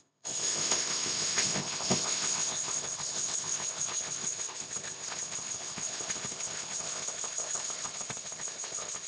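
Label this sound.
drill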